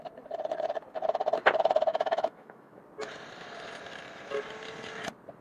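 Handmade analog voice recorder running: a faint scratchy rattle that grows louder over about three seconds, then a steady hiss for about two seconds.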